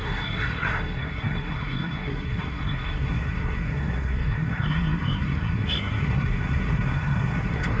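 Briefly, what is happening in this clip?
Steady low vehicle rumble.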